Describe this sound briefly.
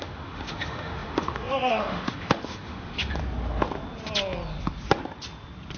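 Tennis ball struck again and again by rackets in a baseline rally, opened by a serve.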